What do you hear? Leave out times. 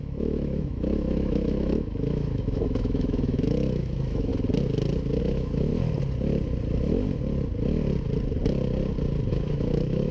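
Yamaha WR250F single-cylinder four-stroke dirt bike engine running through constant throttle changes on a rough trail, its pitch rising and falling. Clatter and knocks from the bike over rocks and ruts run through it.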